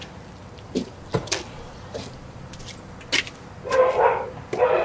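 A dog barking twice, loud, about four seconds in, after a few faint clicks and taps.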